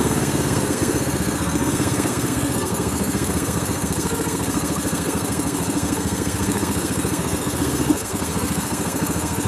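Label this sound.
scooter engine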